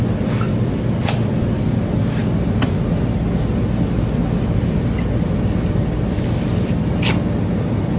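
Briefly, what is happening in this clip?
Knife clicks and scrapes against a cutting board and the bones of a blackfin tuna as it is filleted: scattered short, sharp ticks over a steady low hum.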